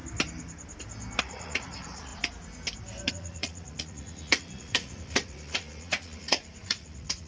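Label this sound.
clicks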